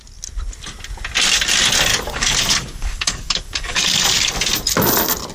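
Steel tie-down chain rattling and clinking in several bursts as it is pulled through the skid steer's tie-down point and its grab hooks are handled, over the wooden trailer deck, with a knock about four and a half seconds in.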